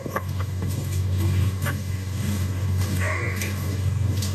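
Water running from a kitchen tap over a steady low hum, with a few light clicks and clatters.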